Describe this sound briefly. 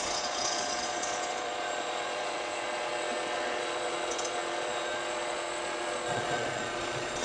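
Eggs being tapped against the rim of a small bowl to crack them.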